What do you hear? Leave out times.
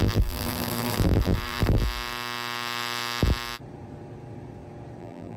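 Welding arc buzzing while a small aluminum panel is tack-welded into a fuel tank.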